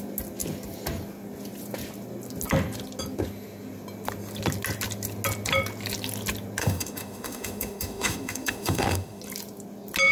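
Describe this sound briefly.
Hands working kiwi marinade into raw lamb chops: wet handling of the meat with scattered knocks and clinks of dishes and a glass bowl, over a steady low hum.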